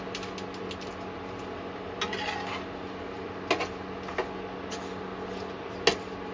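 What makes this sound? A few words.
frying pan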